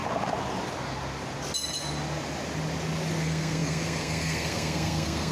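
Hong Kong double-decker electric tram passing close by, with a steady rumble of its wheels on the street rails. A single sharp metallic clink comes just before two seconds in, and a steady low hum sets in from then on.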